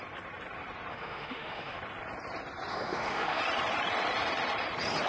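Rear-wheel-drive Tamiya CC-01 RC rally car driving and sliding on loose gravel, its tyres scrabbling through the stones, growing louder as it approaches and with a sharp louder rush of gravel a little after five seconds in.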